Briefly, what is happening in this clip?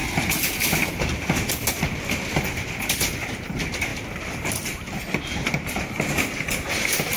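Construction site noise on a rebar deck: frequent small clicks and metal clatter from work on the steel mesh over a steady background hum.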